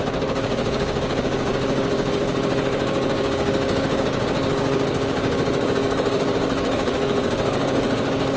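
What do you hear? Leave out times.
Helicopter engine and rotor noise heard from inside the cabin in flight: a steady drone.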